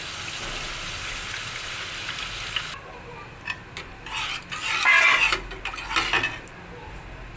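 Spiced onion-tomato paste sizzling in oil in a kadai as it is stirred with a silicone spatula, then a few scrapes and knocks of the spatula against the pan, the loudest about five seconds in.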